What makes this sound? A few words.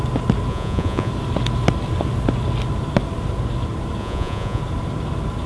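car door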